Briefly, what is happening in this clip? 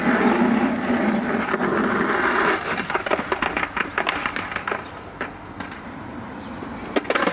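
Skateboard wheels rolling over rough asphalt in three long runs, with sharp clacks of the board hitting the ground where runs start and end.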